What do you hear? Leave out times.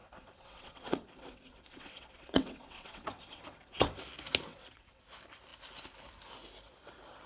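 Black waders handled close to the microphone: the material crinkles and creases, with about eight sharp snaps or clicks spread unevenly through.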